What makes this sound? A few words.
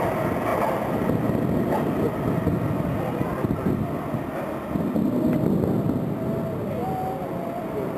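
fireworks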